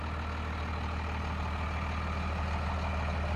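First-generation Dodge Ram 250 Cummins turbo diesel idling steadily, its exhaust dumping just ahead of the rear axle, growing a little louder toward the end.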